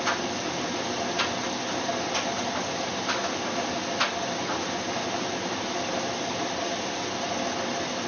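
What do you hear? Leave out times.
LG 6 Motion direct-drive front-loading washer (FH4U2VCN) in its first rinse, the drum turning wet laundry in rinse water with a steady hum.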